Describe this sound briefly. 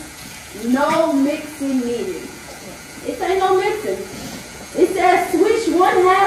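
Bathroom sink faucet running a steady stream into the basin. For much of the time a person's voice sounds over the water without forming clear words.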